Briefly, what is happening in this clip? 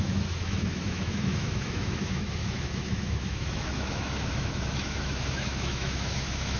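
Steady low rumble of a vehicle on the move, with wind buffeting the microphone.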